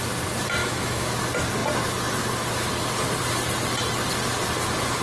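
Sliced onions, garlic and roasted red peppers sizzling in oil in a skillet while being stirred with a spatula, which knocks lightly against the pan a few times.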